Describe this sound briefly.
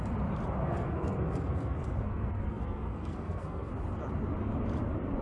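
Boeing 767's jet engines at go-around thrust.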